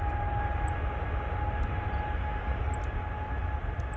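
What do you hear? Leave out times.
Boeing 777-300ER's GE90-115B turbofan engines running at idle.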